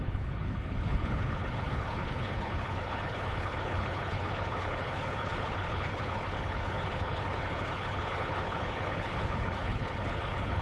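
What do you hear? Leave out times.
John Deere 8600i forage harvester's engine running steadily with a deep hum and a thin, steady whine over it, while the machine sits bogged down in deep mud.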